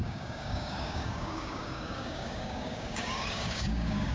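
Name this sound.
car engine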